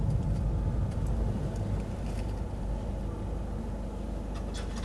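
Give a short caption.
Car engine and road rumble heard from inside the car as it slows and comes to a stop, settling to a steady idle.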